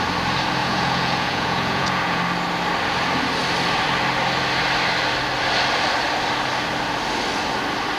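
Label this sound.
rumble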